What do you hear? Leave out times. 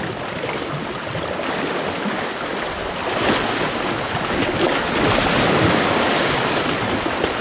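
Small sea waves washing and splashing over rocks at the water's edge, a steady rushing that swells and falls.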